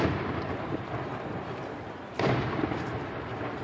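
Two aerial firework shells (Maltese colour shells, murtali tal-kulur) bursting about two and a quarter seconds apart. Each is a sharp bang followed by a long rolling rumble of echo.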